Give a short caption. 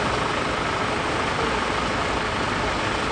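City street traffic: cars and a van driving past, with car horns honking.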